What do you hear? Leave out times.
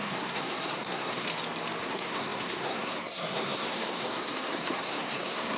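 Water from a rotating bubble fountain running steadily and faintly.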